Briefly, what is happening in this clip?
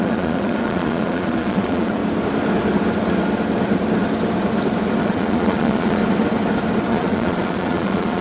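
John Deere 2038R compact tractor's three-cylinder diesel running steadily at working speed, driving a PTO-powered Baumalight 1P24 stump grinder that is cutting into a hard ash stump.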